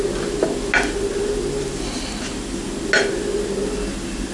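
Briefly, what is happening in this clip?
Wooden spoon spreading a thick mascarpone cream layer in a glass dish.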